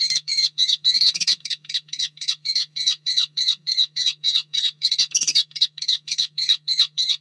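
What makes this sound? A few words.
kestrel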